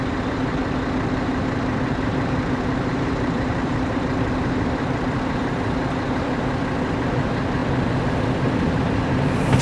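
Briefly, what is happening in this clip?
Mariazellerbahn narrow-gauge electric train running, heard from on board.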